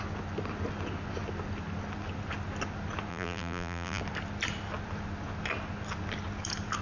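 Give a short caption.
Close-miked chewing and biting of a rice and rendang meal.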